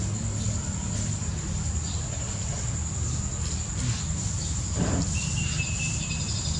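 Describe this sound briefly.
Steady high-pitched insect drone over a low outdoor rumble.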